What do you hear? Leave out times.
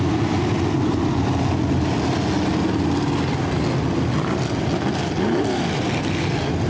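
Several dirt-track bomber-class stock cars racing, engines running hard together in a loud, steady din.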